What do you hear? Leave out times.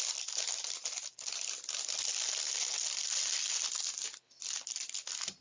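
Small crinkly plastic packets being handled and crinkled, in bursts broken by brief pauses.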